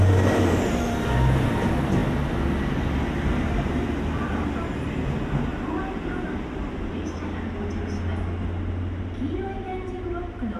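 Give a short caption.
JR Central KiHa 25 diesel railcar pulling out of the station.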